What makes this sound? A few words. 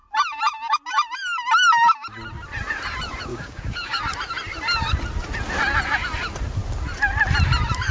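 goose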